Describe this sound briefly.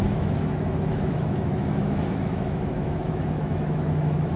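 Interior running sound of an Isuzu Erga city bus (PKG-LV234L2), its straight-six diesel droning low under steady tyre and road noise as it drives along.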